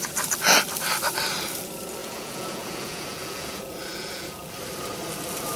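A man panting and blowing hard into a bundle of pine straw tinder holding a smouldering charcloth ember, with quick gasping breaths and puffs in the first second and a half. He is coaxing the ember to flame in slightly moist straw that is slow to catch.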